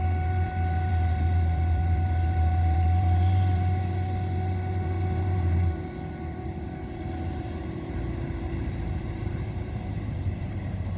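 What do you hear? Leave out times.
Claas Jaguar forage harvester and a Fendt tractor with a Pöttinger loader wagon running while chopping maize.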